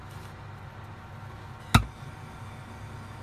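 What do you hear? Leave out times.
A hand-held gas blowtorch being lit.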